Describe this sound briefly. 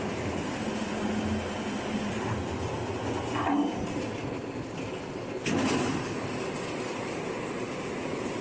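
Automatic veneer peeling line running: steady machine noise.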